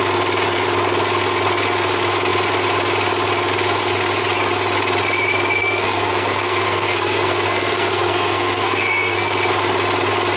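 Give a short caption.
Small workshop lathe running with a steady hum while a hand-held cutting tool shapes the cap and finial of an ebonite fountain pen.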